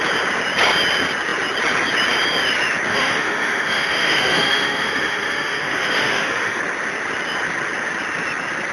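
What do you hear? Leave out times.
Steady rush of wind and road noise from a vehicle moving along a road.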